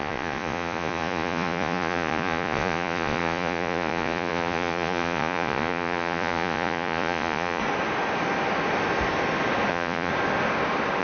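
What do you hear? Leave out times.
Turbofan engines of an Embraer E170 jet landing and rolling out on the runway: a steady rushing noise with a faint high whine on top.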